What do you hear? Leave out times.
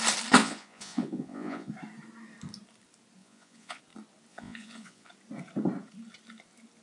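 Hand-handling noise of Model Magic clay butter slime being pulled and squished close to the microphone.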